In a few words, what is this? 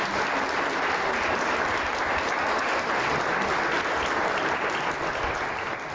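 crowd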